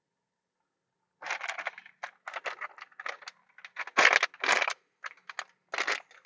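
Plastic tortilla bag crinkling and rustling as it is opened and handled. Short, irregular crackles start about one and a half seconds in and are loudest just past the middle.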